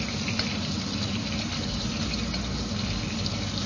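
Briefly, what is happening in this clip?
Ribeye steak searing in hot butter in a carbon steel wok, a steady, dense sizzle, while the butter is spooned over the steak to baste it.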